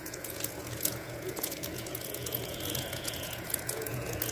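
Baghrir batter cooking on a hot pan: faint sizzling with many small scattered crackles as its bubbles open into holes.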